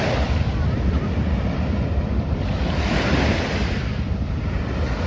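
Small waves washing onto a sandy beach, the hiss of the wash swelling about every three seconds, with wind buffeting the microphone as a steady low rumble.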